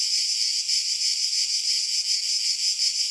Soundscapes > Nature
Cicadas on a Hot Afternoon in the Gorge
A soundscape of cicadas on a hot afternoon in Les Gorges de la Nesque, Provence, France. Recorded using a pair of Primo EM258s attached to the sides of my backpack (acting as a baffle). Various other flying insects buzz close to the microphones from time to time. File will loop smoothly.
summer, insects